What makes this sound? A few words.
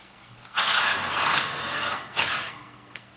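power tool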